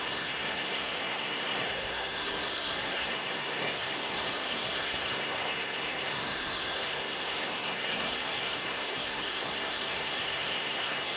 種瓜坑, 埔里鎮成功里 - Cicada and stream sounds
Cicada and stream sounds
Zoom H2n MS+XY